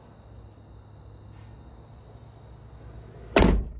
Sound effects > Vehicles
Jeep Wangler Back Hatch Tailgate Door
The back hatch or tailgate on a Jeep Wrangler Sahara, closed and opened a few times.
automobile, car, door, hatch, metal, vehicle